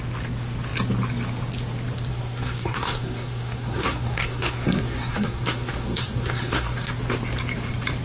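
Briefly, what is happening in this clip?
A person eating shrimp and cucumber close to the microphone: chewing with scattered crisp clicks and crunches.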